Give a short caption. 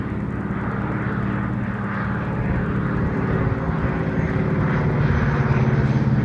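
North American SNJ-5C's nine-cylinder Pratt & Whitney R-1340 Wasp radial engine and propeller on landing approach, passing low overhead.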